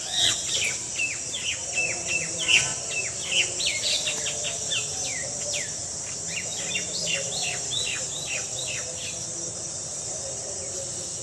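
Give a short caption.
Steady high-pitched insect chirring, like crickets.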